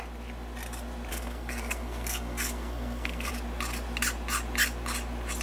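Hobby knife blade scraping along the edge of a 3D-printed plastic part in short repeated strokes, a few a second, trimming off the lip left by the first layer on the print bed. A steady low hum runs underneath.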